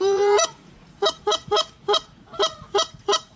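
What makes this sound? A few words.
goose call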